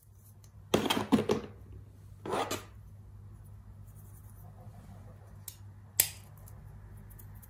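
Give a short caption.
Plastic glitter shaker bottles handled over a glass bowl: about half a dozen sharp clicks of the plastic caps and three short noisy shakes as glitter is tipped out, over a steady low hum.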